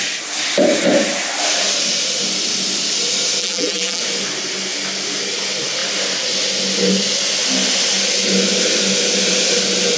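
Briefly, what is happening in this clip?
Handheld shower running: a steady spray of water pouring through a cut plastic bottle into a plastic jerry can.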